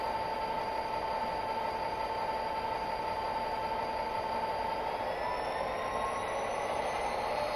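Sound-decoder recording of an EMD diesel prime mover from a model SD40-2 locomotive, running steadily and then rising in pitch about four and a half seconds in as the engine is revved up to the next notch.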